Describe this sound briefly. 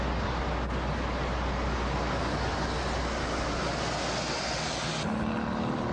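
Engine and road noise heard from inside a moving vehicle in city traffic: a steady hiss over a low engine hum.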